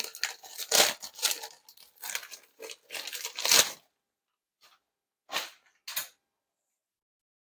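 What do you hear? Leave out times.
Plastic bag and wrapping paper crinkling and tearing as a frozen pork butt is worked out of its packaging.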